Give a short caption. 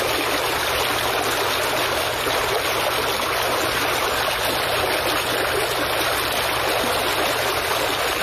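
Small waves lapping and trickling against the dock just below the microphone: a steady, even splashing of water with no pauses, over a faint low hum.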